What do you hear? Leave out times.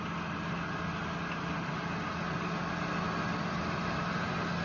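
Massey Ferguson 8120 tractor's diesel engine running steadily under load while it pulls a Feraboli round baler through the hay, the engine and baler machinery growing louder as they come closer.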